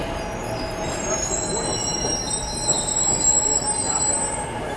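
SEPTA Market-Frankford Line train rolling along the platform with a steady rumble. From about a second in until near the end, several high-pitched metal squealing tones ring out together over it.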